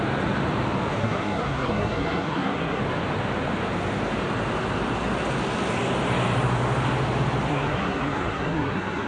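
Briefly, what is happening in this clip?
Steady rush of road traffic on a busy multi-lane city road, heard from the pavement.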